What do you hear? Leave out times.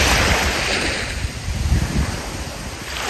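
Sea waves breaking and washing up a sandy beach, each surge of surf swelling and fading.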